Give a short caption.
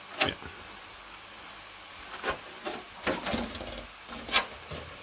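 Unpainted clear polycarbonate RC car body shell being handled and flexed.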